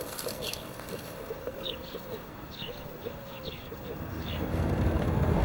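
Birds calling: a quick run of short low calls with higher chirps above them. About four seconds in, a car engine's steady low hum comes in and grows louder.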